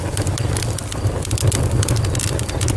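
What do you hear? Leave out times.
Wood logs burning in a fireplace: irregular sharp crackles and pops over a steady low rumble of the flames.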